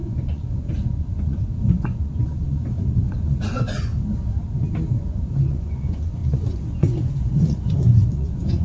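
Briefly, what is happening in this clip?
Low, steady running rumble of a CR200J Fuxing train heard from inside a passenger coach as it rolls along the platform into a station.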